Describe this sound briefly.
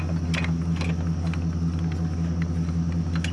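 Vehicle engine idling with a steady low hum, overlaid by many light metallic clinks and rattles from trailer hitch hardware and safety chain.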